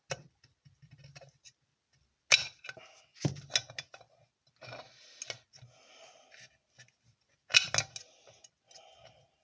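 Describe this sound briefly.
Small metal gears clicking and clinking as they are worked off their keyed shaft from a lathe's Norton quick-change gearbox, with several sharper knocks of metal on metal scattered through and light rattling in between.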